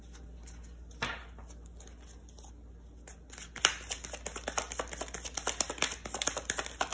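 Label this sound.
playing cards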